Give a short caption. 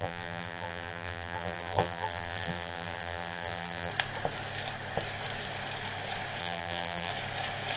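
Chopped onions and ginger-garlic paste sizzling in oil in a clay pot.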